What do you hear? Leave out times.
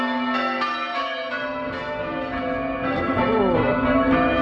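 A ring of five church bells, tenor in A, being change-rung: an even, continuous rhythm of bell strokes.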